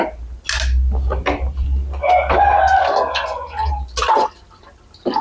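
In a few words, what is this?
rooster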